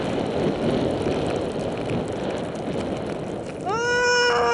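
Skis sliding and hissing over snow with wind rushing on the microphone, then about four seconds in a long shout, a young skier's voice that rises at the start and holds one steady pitch for over a second.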